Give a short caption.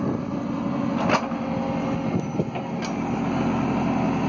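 JCB backhoe loader's diesel engine running hard as the machine levers itself out of deep mud with its backhoe arm and front bucket.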